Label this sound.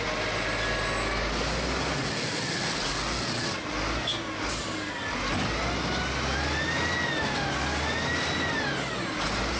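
garbage truck engine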